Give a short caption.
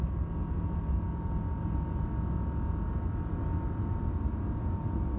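Airbus A350's Rolls-Royce Trent XWB engines heard from inside the cabin, spooling up to takeoff thrust.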